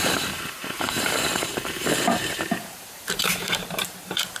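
Handling noise: soft rustling and scattered light clicks as a loudspeaker woofer is held and turned in the hand, with a few sharper clicks and taps near the end.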